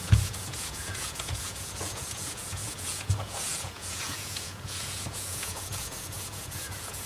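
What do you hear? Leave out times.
Microfiber cloth rubbed over a laptop's LCD screen, wiping off glass cleaner.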